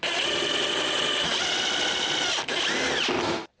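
Power drill-driver running steadily for about three and a half seconds as it drives the assembly screws fixing the carpeted rods to the particleboard base, then cutting off abruptly.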